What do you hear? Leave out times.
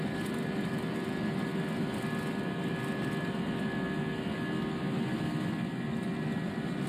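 Airbus A320-232 cabin during the takeoff run.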